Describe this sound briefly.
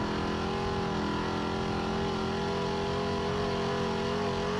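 Dirt-track race car's V8 engine heard from inside the cockpit, held at steady high revs under power.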